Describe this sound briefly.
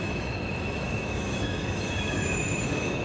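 Freight train cars rolling past on a curve, their steel wheels squealing against the rail in several steady high tones over the rumble of the train.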